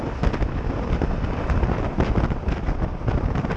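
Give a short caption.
Yamaha MT-07's parallel-twin engine idling steadily.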